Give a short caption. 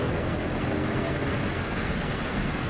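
Range Rover Sport's 510-horsepower supercharged V8 accelerating, heard from inside the cabin. The engine note climbs and drops back as the automatic gearbox shifts up.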